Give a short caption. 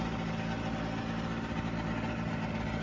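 Microlight trike's engine idling at a steady, unchanging speed.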